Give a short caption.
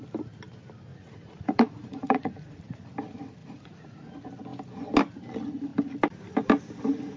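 Wooden marking gauge's steel pins scratching along wooden boards as lines are scribed, with sharp knocks now and then as boards and the gauge are set down on the workbench.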